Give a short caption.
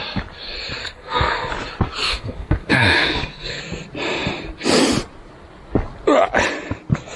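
Heavy, hard breathing from a hiker climbing a steep path, in repeated puffs, with scattered scuffs and taps of footsteps.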